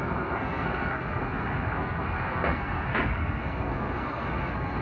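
Steady low mechanical rumble of heavy machinery, with two short sharp knocks a little past the middle.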